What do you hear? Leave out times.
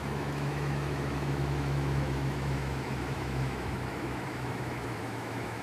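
Mountain river rushing over rocks in shallow rapids: a steady, even wash of water noise.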